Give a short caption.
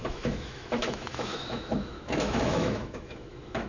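Impact wrench running in several short bursts, backing out the small 8 mm screws of an exhaust heat shield, with clicks and knocks of tools against metal in between.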